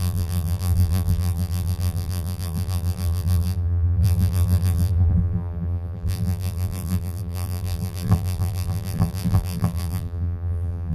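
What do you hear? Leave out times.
Wooden stick rubbed rapidly back and forth against the face of an old coin held in a metal holder, a continuous scraping rub as the coin is cleaned.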